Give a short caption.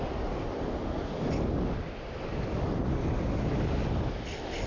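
Wind buffeting the microphone over surf washing on the rocks, with bursts of rapid, even ticking from a Ceymar C35 spinning reel as its handle is cranked to retrieve the line.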